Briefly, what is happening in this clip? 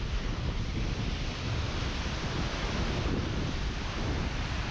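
Wind buffeting the microphone over the steady wash of ocean surf. The low rumble of the wind is the loudest part, and there are no distinct knocks or voices.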